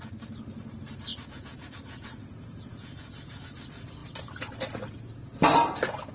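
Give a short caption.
Birds chirping.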